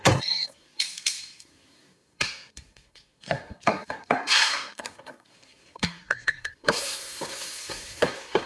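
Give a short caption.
A run of kitchen sounds: a knife striking and chopping on a wooden cutting board, thunks, and clinks of dishes and cookware, with a few stretches of steady noise between them.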